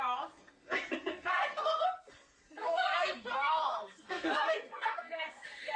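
Women's voices chuckling and laughing, with bits of unclear talk.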